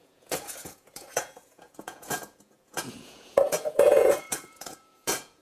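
Stainless steel Zebra billy pot being handled: a series of metal clanks, clicks and scrapes from its lid, latch clips and bail handle, loudest around the middle, a few of them ringing briefly.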